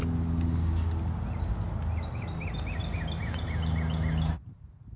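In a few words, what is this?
hum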